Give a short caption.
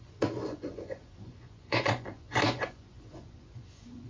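Scissors snipping through tulle in short, sharp cuts, singly or in quick pairs, with pauses between them as notches are cut into the fabric's corners, along with the light handling of the fabric on a wooden tabletop.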